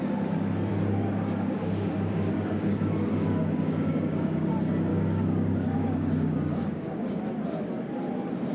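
Diesel engines of a column of wheeled armoured military vehicles driving past, a steady deep drone that eases off near the end, with voices over it.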